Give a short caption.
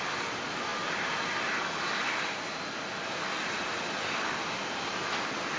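Steady jet-engine noise of airliners at an airport, with a twin-engine jet airliner on final approach with its landing gear down. The noise is even, swelling gently a few times.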